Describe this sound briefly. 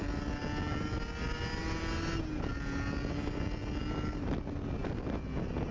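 Sport motorcycle engine running steadily while riding at road speed, its note rising and dipping a little with the throttle, over wind rushing across the microphone.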